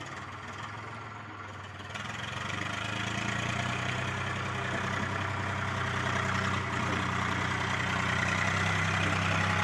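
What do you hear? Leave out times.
Eicher farm tractor's diesel engine running as it tows a trolley. It grows steadily louder as the tractor approaches and passes.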